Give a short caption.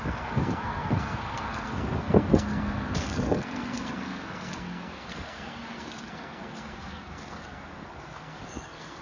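Footsteps on gravel.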